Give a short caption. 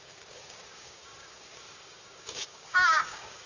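Crows cawing.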